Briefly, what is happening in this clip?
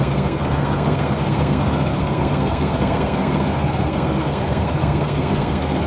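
Farm diesel engines running steadily with a rough clatter: a tractor close by and a Claas Crop Tiger combine harvester cutting and threshing soybeans.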